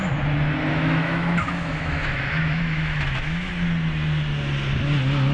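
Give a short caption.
Race car engines revving hard, the pitch climbing and dropping again and again through gear changes and braking, with several abrupt jumps in the sound.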